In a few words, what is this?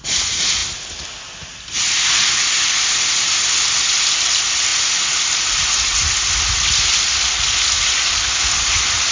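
molten metal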